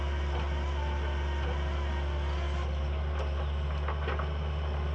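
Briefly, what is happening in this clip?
Compact excavator's diesel engine running steadily under load, driving a hydraulic R-Top stump drill that bores into a tree stump, with a wavering whine over the steady engine hum. A few sharp clicks now and then.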